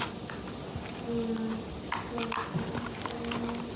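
Thick homemade slime being pulled and peeled out of a thin plastic cup: a few sharp sticky clicks and crinkles of the plastic, the two loudest about two seconds in, half a second apart.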